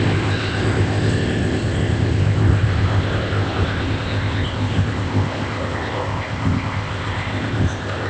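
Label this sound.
dump truck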